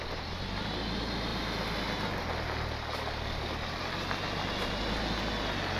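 Forklift engine running as the forklift drives, a steady low hum whose pitch shifts about two seconds in and again near the end.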